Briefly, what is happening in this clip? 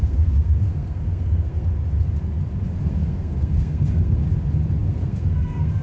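Cabin noise of an Airbus A380 on its takeoff roll: a heavy, steady low rumble from the engines at takeoff thrust and the wheels on the runway, heard from inside the passenger cabin.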